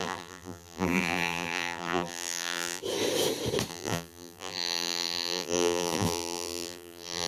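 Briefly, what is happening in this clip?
Wheezy breathing close to the microphone, in a run of drawn-out breaths with short pauses between them.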